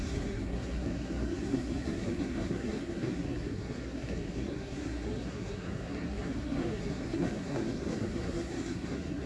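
Freight train's covered hoppers and tank cars rolling past close by at steady speed, a continuous loud noise of steel wheels running on the rails.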